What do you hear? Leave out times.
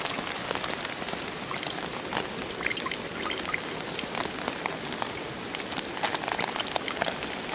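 Heavy rain falling on a poncho shelter overhead and the wet leaf litter around it: a dense, steady rush of countless small drop hits. Runoff from the poncho drips into metal camp cups.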